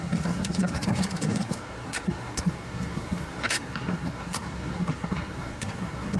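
Scattered small clicks and taps of a screwdriver and small metal parts as screws are worked on a metal control-panel housing, over a faint steady low hum.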